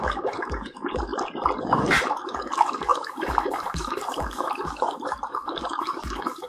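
Dry ice bubbling vigorously in a can of hot water, a continuous gurgling with a regular low glug a little over twice a second.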